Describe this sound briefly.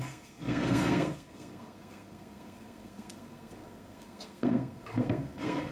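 Handling noise of objects on a wooden tabletop.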